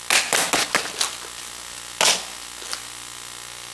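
Open-hand strikes slapping a handheld strike pad: a quick run of about five slaps in the first second or so, then one louder smack a little past two seconds in and a faint one shortly after.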